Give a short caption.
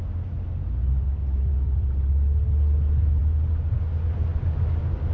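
Pontoon boat under way: a steady low rumble from its motor, with wind and water noise over it.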